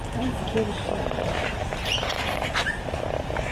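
Low, steady background rumble with scattered faint clicks, brief chirps and faint distant voices.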